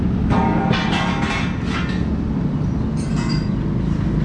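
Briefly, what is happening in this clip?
Steady low engine rumble of road traffic.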